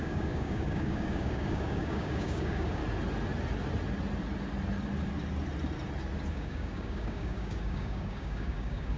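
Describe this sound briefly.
Scania coach's diesel engine idling steadily, a constant low rumble.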